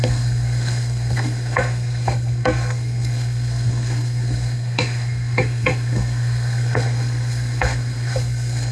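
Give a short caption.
Wooden spatula stirring chicken and ginger in a metal wok, with irregular sharp knocks against the pan over a light sizzle of frying. A steady low hum runs underneath.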